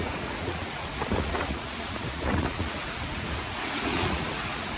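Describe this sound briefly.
Large Lake Michigan storm waves crashing and surging against rock cliffs and a sea cave, mixed with strong wind buffeting the microphone. The rushing roar rises and falls, with a few louder moments.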